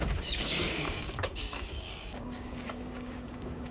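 Disposable aluminium foil pan rustling and crinkling as it is handled and set down, with a few light knocks, loudest in the first second and a half. A steady low hum comes in about two seconds in.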